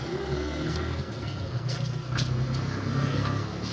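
A steady low engine rumble, like a motor vehicle running, with a few faint clicks over it.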